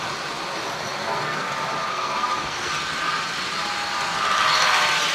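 Rapido HO-scale Amtrak F40PH model locomotive and passenger cars running on model track, a steady rolling rumble with a thin whine over it. It gets louder about four and a half seconds in as the train passes close by.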